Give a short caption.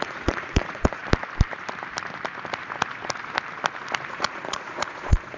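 Audience applauding.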